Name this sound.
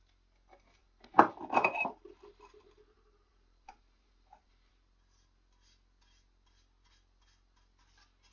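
metal clinks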